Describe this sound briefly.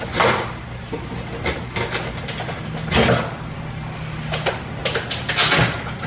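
Kitchen knife cutting the packing tape of a cardboard shipping box and the cardboard flaps being worked open: irregular scrapes, clicks and knocks of cardboard.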